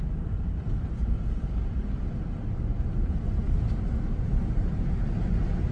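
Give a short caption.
Car driving along a paved road, heard from inside the cabin: steady low engine and tyre noise.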